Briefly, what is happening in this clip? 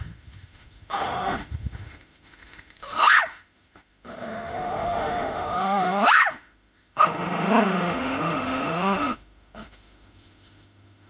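A small poodle-type dog barking.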